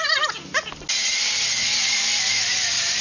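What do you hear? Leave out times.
Angle grinder with a wire wheel running steadily against a steel chassis rail, scrubbing off rust.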